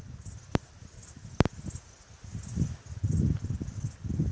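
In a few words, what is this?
crickets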